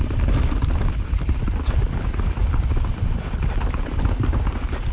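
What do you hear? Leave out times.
Mountain bike descending a dirt singletrack at speed: wind buffeting the microphone as a heavy rumble, with the bike clattering over rough ground.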